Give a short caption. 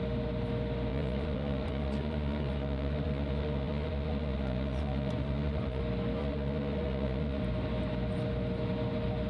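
Cabin noise of an Embraer 175 taxiing, heard from a seat behind the wing: its General Electric CF34-8E turbofans idling with a steady whine over a low, even rumble.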